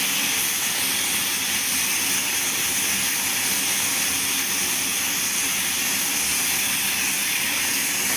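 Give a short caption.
Water running steadily into a bathtub, an even, loud hiss that does not change.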